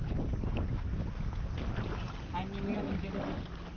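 Wind buffeting the camera microphone, a loud irregular low rumble mixed with water and boat noise, with faint voices about two and a half seconds in.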